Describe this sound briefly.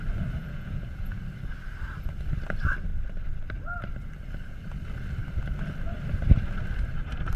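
Mountain bike descending a rough dirt trail: wind buffeting the microphone and the bike rattling, with sharp knocks now and then as it hits bumps and roots. A steady high hum runs underneath.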